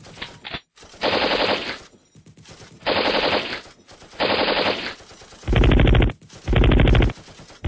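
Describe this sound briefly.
Gunfire.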